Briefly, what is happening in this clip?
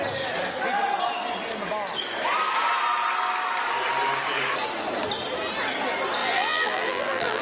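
Basketball game sound in a gym: a ball bouncing on the hardwood, short squeaks from sneakers on the court, and a steady wash of crowd voices echoing in the hall.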